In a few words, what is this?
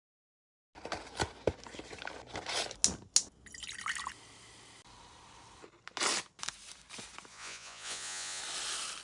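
food preparation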